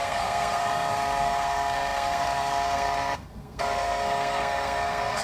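Hockey arena goal horn sounding in a long steady blast, heard through a TV speaker. It breaks off briefly about three and a half seconds in, then starts again.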